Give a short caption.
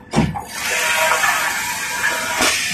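Kitchen towel paper rewinding machine running.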